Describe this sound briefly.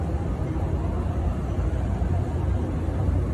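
MTR Kwun Tong Line CNR Changchun C-Train pulling out of the station, a steady low rumble of wheels and running gear that slowly grows louder as it picks up speed, heard through the platform screen doors.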